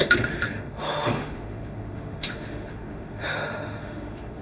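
A person breathing out and in with a few soft, breathy sighs while eating spicy noodles, with a few light clicks near the start.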